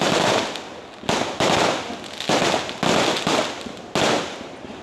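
Festival fireworks bursting overhead in quick succession, about a dozen sharp bangs at irregular spacing, roughly two a second, each trailing off before the next.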